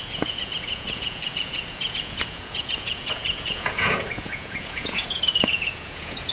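A bird calling in rapid pulsed trills: a long, fairly level run through the first half, then two quicker trills that drop in pitch near the end. A few faint clicks and a brief rustle sound beneath it.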